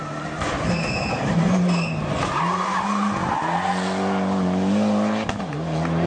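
Turbocharged four-cylinder engine of a Mitsubishi Lancer Evolution rally car revving up and down through gear changes as it slides through corners, with tyres scrabbling and skidding on the loose surface. There is a brief high squeal about a second in and a few sharp pops near the end.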